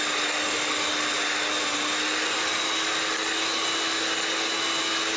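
Electric hand mixer running steadily, its twin beaters whisking raw eggs in a glass bowl.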